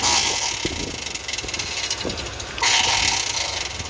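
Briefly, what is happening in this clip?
Air-conditioner compressor powered by a manually pushed-in contactor, running with a low hum under a harsh hiss that comes and goes in long stretches. The condenser fan is not running; its failed motor is taken to have ruined the compressor.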